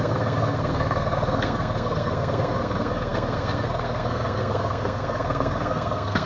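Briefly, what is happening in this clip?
Diesel farm tractor engine running steadily while it pulls a tine cultivator through grass and soil.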